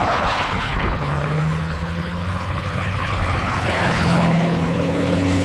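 A motorcycle passing on the road: its engine note holds steady and grows louder as it approaches, over tyre and road noise from passing traffic.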